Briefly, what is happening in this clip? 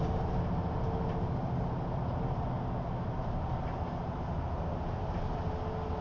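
MAN NG 313 articulated city bus's diesel engine running steadily, a low rumble with a faint steady whine over it.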